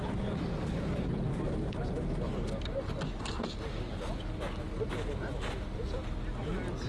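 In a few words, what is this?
voices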